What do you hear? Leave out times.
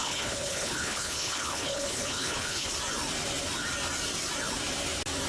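A steady low motor hum with scattered light metallic clicks.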